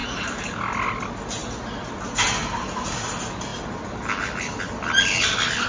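A caique parrot giving short, raspy chirps and chatter while its head feathers are scratched, in a few scattered spells, over a steady low hum in the background.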